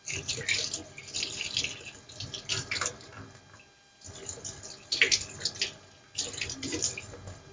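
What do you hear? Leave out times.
Kitchen tap running into a stainless steel sink while green vegetables are rinsed under it by hand.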